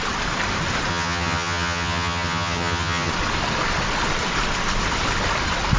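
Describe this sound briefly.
Woodland brook running steadily, with a few faint clicks and knocks.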